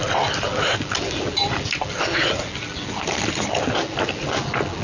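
Close-up eating sounds: wet chewing and lip smacking, and fingers squishing rice and fish curry, as a continuous run of irregular sharp clicks and squelches.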